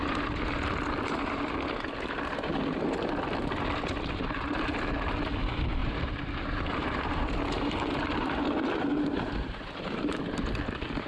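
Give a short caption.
Mountain bike being ridden along a dirt trail: tyres rolling over dirt and gravel with a steady hum, and frequent small clicks and rattles from the bike, with wind on the microphone.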